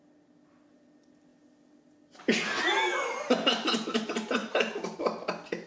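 After a quiet moment with only a faint steady hum, a sudden burst of loud laughter from a man and a woman breaks in about two and a half seconds in, sliding up and down in pitch at first, then going on in quick pulses before fading near the end.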